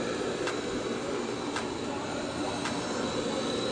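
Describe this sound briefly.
Uoni S1 robot vacuum running on carpet.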